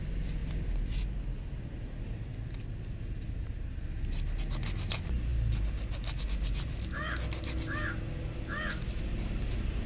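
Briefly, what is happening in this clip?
A large knife chopping and scraping through a tilapia on a wooden log.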